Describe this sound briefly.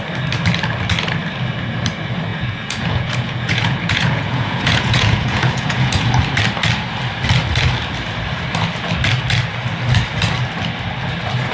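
00 gauge model train (LNER Azuma) running on the layout: a steady low motor hum with many quick, irregular clicks of the wheels over the rail joints.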